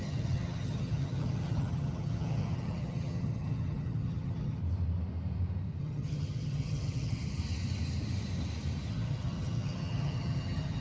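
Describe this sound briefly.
Double-stack intermodal freight cars rolling past close by: a heavy rumble and clatter of steel wheels on the rails, with bouts of high squeal from the wheels on the curve.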